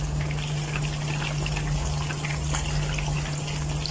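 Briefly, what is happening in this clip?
Tuna pieces deep-frying in hot cooking oil in a pan: a steady sizzle full of fine crackles and occasional small pops.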